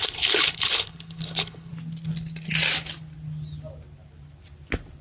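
Pokémon card packaging being torn open by hand: a burst of tearing and crinkling in the first second, another near three seconds, then two faint clicks near the end.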